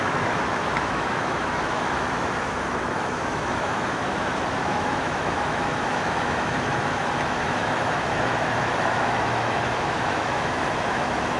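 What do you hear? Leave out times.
Diesel semi trucks running. First comes a steady wash of engine and road noise as a long-hood Kenworth hauling a livestock trailer moves past.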